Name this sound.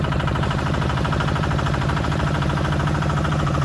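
engine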